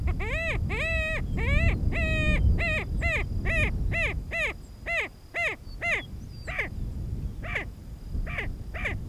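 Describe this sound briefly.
Attwater's prairie chicken calling.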